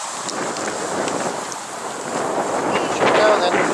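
Wind buffeting the microphone, growing louder toward the end, with a short high voice near the end.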